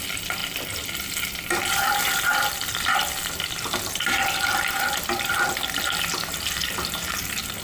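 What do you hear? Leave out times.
Whole spices (bay leaves, cardamom and cloves) sizzling and crackling in hot oil in a kadai.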